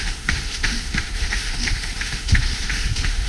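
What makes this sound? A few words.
footsteps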